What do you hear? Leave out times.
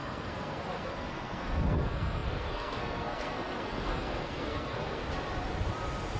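Wind blowing across the microphone over a steady wash of noise.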